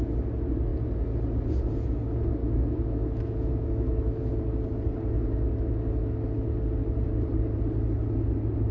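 Engine and road noise inside the cabin of a moving Peugeot car: a steady low drone with a faint steady whine over it.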